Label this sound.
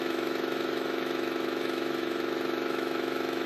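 engine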